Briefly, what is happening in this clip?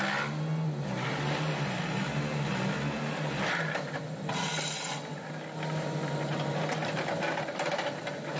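Excavators' diesel engines running on a construction site, their pitch rising and falling as the hydraulics work. Occasional metal clanks and knocks are heard.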